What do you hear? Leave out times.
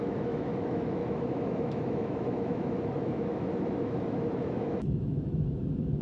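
Steady in-flight cabin noise of a jet airliner: a loud, even rush of engine and airflow noise with a steady hum.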